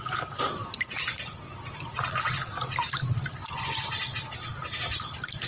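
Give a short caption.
A hand swishing and stirring water in a plastic basin as red lime paste is dissolved, with small splashes and sloshing throughout.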